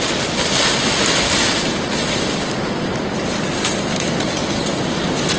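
Leafy branches and dry leaves rustling and crackling as they are handled and pushed about at a tree trunk, with a few short sharp clicks of twigs in the second half.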